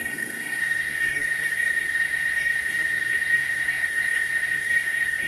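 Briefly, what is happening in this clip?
Insect chorus: a steady shrill drone with overtones under a continuous high hiss.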